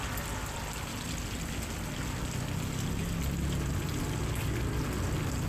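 Pork belly frying in hot oil in a pan: a steady sizzle with fine crackles as chopped garlic is added. A low hum comes up underneath about halfway through.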